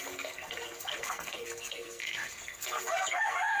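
Chickens clucking in a coop, then a rooster crowing, the loudest sound, starting about three seconds in.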